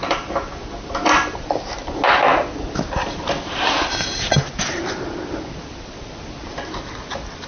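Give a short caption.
Scattered metallic clicks, clinks and knocks as axle hardware is handled by hand on an electric unicycle's hub-motor wheel, with short bursts of clattering in between.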